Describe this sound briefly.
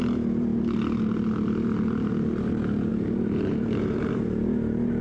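ATV engine running steadily under load at an even pitch.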